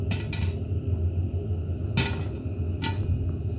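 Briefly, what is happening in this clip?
Popcorn kernels popping in a frying pan under a glass lid, each pop a sharp, separate click or ping against the lid.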